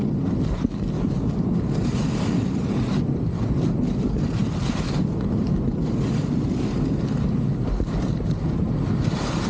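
Wind rumbling on a helmet-mounted camera's microphone during a downhill ski run, with a hiss that swells and fades a few times.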